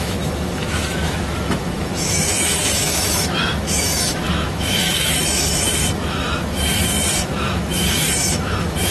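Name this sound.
blowing through straw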